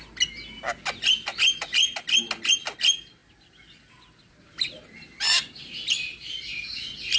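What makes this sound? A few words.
myna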